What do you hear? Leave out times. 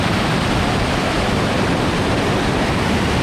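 Whitewater pouring down small rocky waterfalls and cascades: a loud, steady rush of water.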